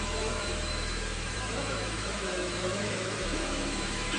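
Handheld hair dryer running steadily, blowing on hair.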